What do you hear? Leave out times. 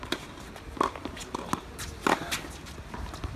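Tennis balls struck by rackets and bouncing on a hard court during a serve and rally.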